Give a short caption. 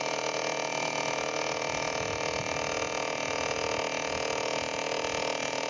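A micro lathe's motor and spindle run with a steady whine while a tool cuts a square stick of wood.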